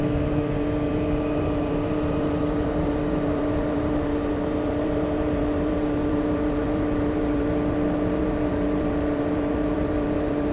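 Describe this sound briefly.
Steady hum of a small motor, a few fixed tones held over a soft hiss, unchanging throughout.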